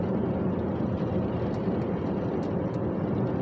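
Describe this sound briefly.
Dump truck driving: the diesel engine and road noise make a loud, steady drone that holds even throughout.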